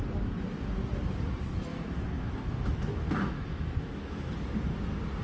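Steady rumble of street traffic, with one short hiss a little over three seconds in.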